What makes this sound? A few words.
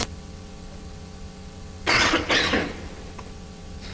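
cough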